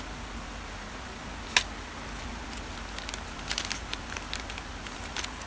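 Small plastic and metal RC helicopter parts handled on a tabletop: one sharp click about one and a half seconds in, then a run of light clicks and taps, over a steady low hum.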